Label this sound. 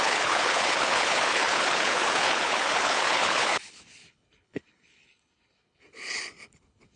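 rain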